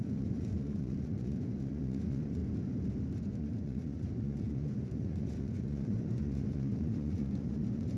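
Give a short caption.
Jet airliner heard from inside the cabin while rolling along the runway: a loud, steady rumble of engines and wheels.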